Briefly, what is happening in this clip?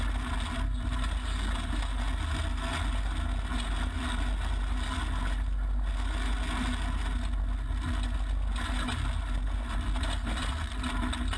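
Mitsubishi Lancer Evolution IX rally car at speed on a dirt road, heard from inside the cabin: its turbocharged four-cylinder engine running under a steady, heavy rumble of tyre and road noise.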